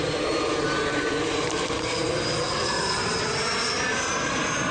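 E-flite F/A-18D radio-controlled model jet in flight, its electric ducted fan giving a steady whine whose high tone shifts slightly in pitch as it flies past.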